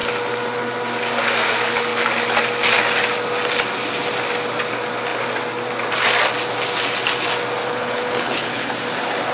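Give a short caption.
Bissell CleanView Compact Turbo upright vacuum cleaner running steadily, a constant motor whine over the rush of suction.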